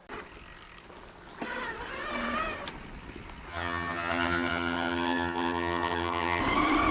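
CYC X1 Pro mid-drive electric motor on an e-bike accelerating from a standstill under throttle: a whine that is faint at first, grows much louder about three and a half seconds in as power rises, and climbs slowly in pitch as speed builds. A low rumble runs underneath, with a sharp click about two and a half seconds in.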